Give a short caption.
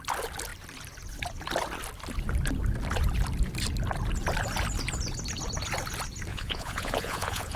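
Canoe paddle strokes: water splashing, trickling and dripping off the blade, with small knocks.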